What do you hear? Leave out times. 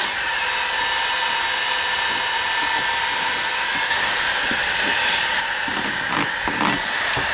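Electric heat gun running steadily: a steady rush of blown air with a faint whine from its fan. It is softening the polyethylene around a mesh patch being embedded in a kayak hull repair.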